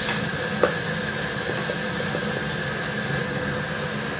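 Spice masala frying in oil in a pressure-cooker pot, a steady low sizzle and bubbling over a faint steady hum, with a light spatula tap about a second in.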